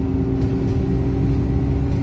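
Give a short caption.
Interior of a Wright StreetLite single-deck bus running at speed: a steady drivetrain and road rumble with a whine that slowly rises and falls in pitch.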